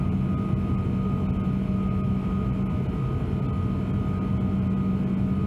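Steady drone of an Airbus A340-600's Rolls-Royce Trent 556 turbofans in flight, heard inside the cabin. A deep hum is mixed with airflow noise, and a couple of faint steady whines sit above it.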